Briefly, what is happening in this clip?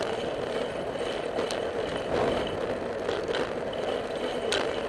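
Riding noise from a camera on a moving bicycle.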